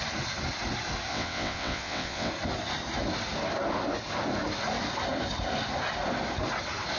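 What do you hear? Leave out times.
High-pressure washer jet spraying water onto a truck, a loud steady hiss with splashing whose texture shifts as the jet moves.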